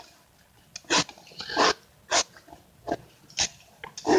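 Handling sounds from a small bicycle saddle bag: about six short rasping scrapes and rustles, each a fraction of a second, as its zipper is tugged. The zipper seems to be sticking or too short to open easily.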